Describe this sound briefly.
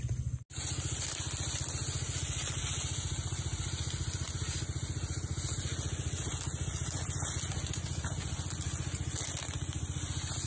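Small Robin petrol engine driving the sprayer pump runs steadily at a constant speed, with crunching and rustling of dry palm fronds and undergrowth over it.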